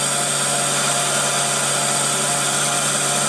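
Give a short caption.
Unimat SL miniature lathe running, its small motor giving a steady hum while a cutting tool turns a metal part, the hum's pitch shifting slightly a few times.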